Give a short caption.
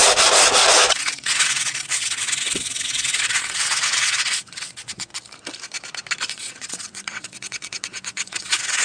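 A model rocket fairing's edge rubbed rapidly back and forth on the sandpaper of a long hand-held sanding tee, knocking off the high spots.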